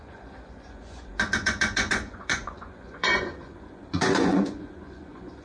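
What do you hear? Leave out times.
A spoon clinks against a red enamelled Dutch oven as a simmering dish is stirred.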